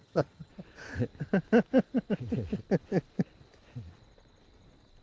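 Men laughing heartily at a joke: a quick run of short 'ha' sounds, each falling in pitch, dying away about three and a half seconds in.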